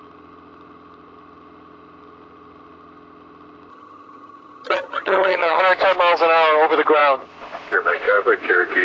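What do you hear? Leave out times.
Light aircraft's engine and propeller droning steadily in the cockpit.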